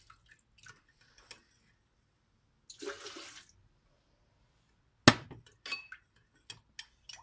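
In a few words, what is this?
pouring water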